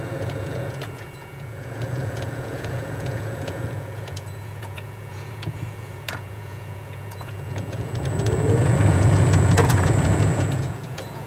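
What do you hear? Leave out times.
Metal lathe running while single-point screw-cutting a 12 TPI BSW thread, a steady machine hum with a gear whine from the change-gear train that converts the metric lathe to cut imperial threads.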